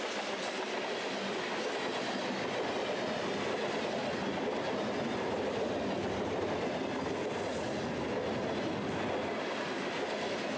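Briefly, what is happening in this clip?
Freight train cars rolling past on the track, a steady loud rail noise that runs on without a break.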